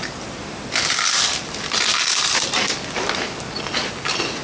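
Crunching of bites into dry toast: two loud crunches about a second apart, the first about a second in, followed by fainter crackles of chewing.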